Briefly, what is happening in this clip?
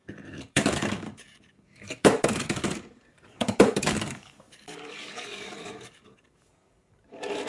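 Die-cast metal toy cars clicking lightly as they are handled.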